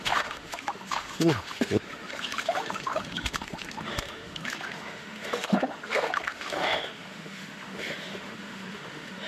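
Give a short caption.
Water splashing and dribbling around a person wading chest-deep in a muddy pond, in irregular small splashes and drips as caught prawns are lifted out of the water.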